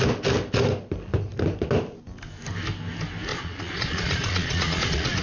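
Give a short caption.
Cordless impact driver tightening the crankshaft screw of a reciprocating saw gearbox.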